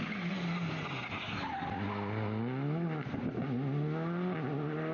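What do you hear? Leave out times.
Rally car engine revving hard, its pitch climbing and dropping again and again through rapid gear changes.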